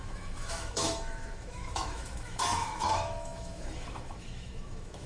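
Metal spoon stirring a pot of chole curry, with three ringing metallic clinks against the pot, about one, nearly three and a little over two and a half seconds in.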